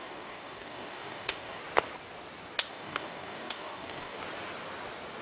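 Five short, sharp knocks and cracks of wooden sticks being handled, between about one and a half and four seconds in. Behind them a steady outdoor hiss and a thin, high, steady whine.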